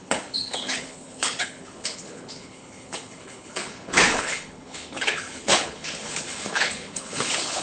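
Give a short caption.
Footsteps on a wet laminate floor.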